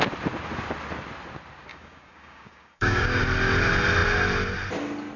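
Supercharged V8 of a 1948 Buick Super convertible driven hard through a road tunnel, its exhaust crackling unevenly and fading away. About three seconds in it cuts abruptly to a louder, steady engine drone that eases off near the end.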